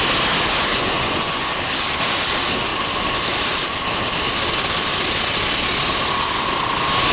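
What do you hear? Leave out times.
125 cc two-stroke kart engine running at racing speed, heard through heavy wind rush on a helmet-mounted microphone.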